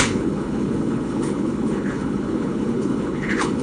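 A single sharp tap just after the start, an egg being cracked against a hard edge, then only steady low room noise in the kitchen.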